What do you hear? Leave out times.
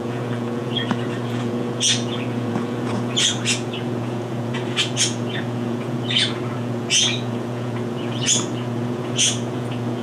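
A guinea pig squeaking.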